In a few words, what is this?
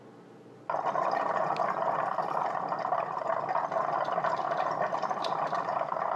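water pipe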